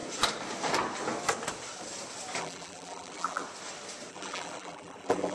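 Candlepin bowling alley at play: small candlepin balls rolling down the wooden lanes with a steady rumble, and sharp clacks of balls and pins striking several times, the loudest hit about five seconds in.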